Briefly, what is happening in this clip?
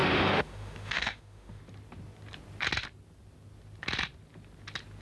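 City street traffic: cars running and car horns tooting, with abrupt cuts in the sound.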